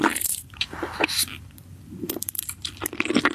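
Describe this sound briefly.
Close-miked ASMR eating sounds: an eyeball-shaped gummy candy being bitten and chewed, a run of irregular short wet clicks and smacks.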